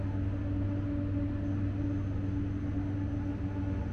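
Steady electrical machine hum of vending machines running: a low drone with a steady higher tone over it and no change.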